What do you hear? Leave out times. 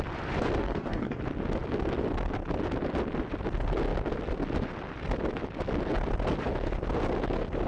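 Wind rushing over the microphone of a camera riding on a bicycle descending fast: a loud, steady rush that flickers with small gusts throughout.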